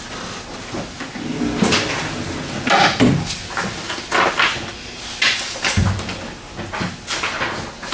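Sheets of paper being shuffled and handled on a desk: a string of short, sharp rustles and light knocks, the loudest about three seconds in.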